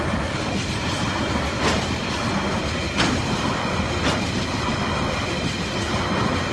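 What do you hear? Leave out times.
Loaded freight container wagons rolling past at speed, their wheels clattering over the rails in a steady repeating rhythm, with a few sharp clicks and steady high tones over the top.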